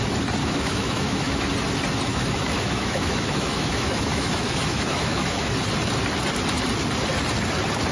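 Rain falling steadily: an even hiss that holds at the same level throughout.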